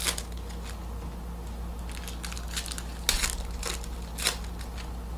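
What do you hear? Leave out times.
Foil trading-card pack wrappers crinkling and tearing in short crackly bursts, several over the stretch, over a low steady hum.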